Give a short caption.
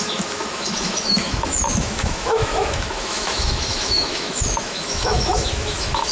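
Outdoor ambience through an open window: insects buzzing and small birds giving short high chirps.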